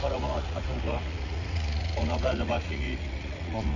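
A person speaking in short phrases, with a steady low rumble underneath.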